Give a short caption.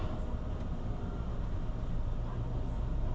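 Sonny's conveyor car wash tunnel heard from inside the car: a steady mechanical hum.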